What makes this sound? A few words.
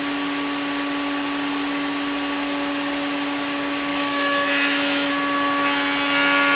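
router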